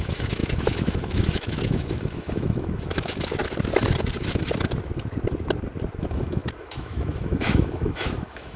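Irregular clicks, knocks and scraping of oven parts being handled and fitted back together, over a low rumbling noise.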